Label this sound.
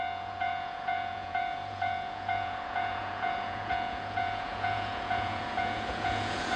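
level crossing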